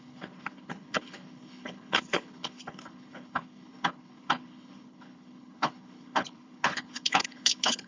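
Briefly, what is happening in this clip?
Irregular faint taps and clicks from painting tools and paper being handled on a worktable, with a few short bursts of rustling hiss, the last as a sheet of paper is moved over the painting. A low steady hum runs underneath.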